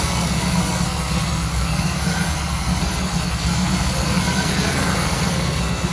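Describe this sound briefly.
The 1970 Chevrolet C10's 350 cubic-inch V8 idling steadily.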